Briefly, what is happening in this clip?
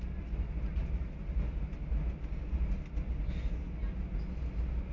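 Steady low rumble of an airliner cabin with the engines running ahead of takeoff.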